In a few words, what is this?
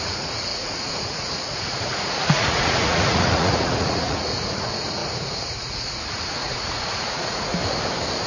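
sea waves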